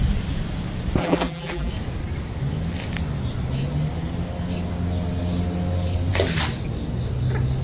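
A small bird chirping over and over, a short high call about two to three times a second. About six seconds in there is a brief splash as a cast fishing lure lands on the pond.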